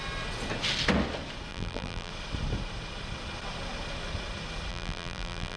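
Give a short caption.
A small flatbed truck's engine running steadily.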